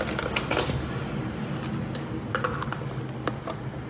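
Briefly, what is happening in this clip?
Scattered small sharp clicks and knocks at irregular intervals.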